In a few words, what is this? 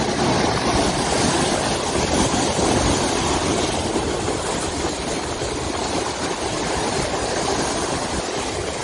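ocean waves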